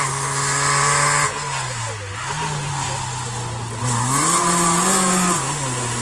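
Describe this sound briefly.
Fiat 850 rally car's four-cylinder engine running hard as it drives past, its note rising and falling several times as the driver accelerates, lifts off and changes gear.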